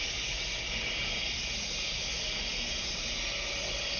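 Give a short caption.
Railroad train sound: a steady hiss.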